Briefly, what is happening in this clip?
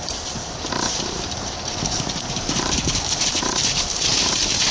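Hooves of a nine-month-old Azteca (Andalusian–Quarter Horse cross) foal striking the sand as he canters loose.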